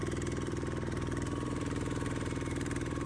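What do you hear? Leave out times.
Single-cylinder diesel engine of a two-wheel walking tractor running steadily while pulling a trailer through mud.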